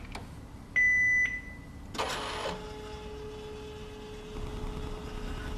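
Canon PIXMA MX350 inkjet all-in-one powering on: a single short beep as its ON button is pressed, then its print mechanism starts up with a brief noise followed by a steady motor hum for about three seconds.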